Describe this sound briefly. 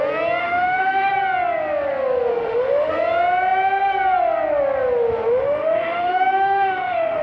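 Civil-defence warning siren wailing.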